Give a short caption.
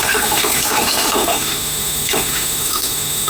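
Ready-made tom yum soup poured from a pouch into a camping cooker pot.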